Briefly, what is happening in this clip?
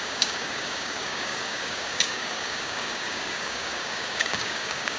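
Wood campfire burning.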